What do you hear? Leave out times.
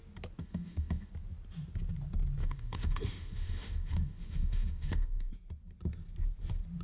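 Irregular clicks, taps and scrapes of a hand tool and a ground clip being worked onto the edge of a metal electrical box with a fresh length of 14 gauge ground wire, over low handling rumble.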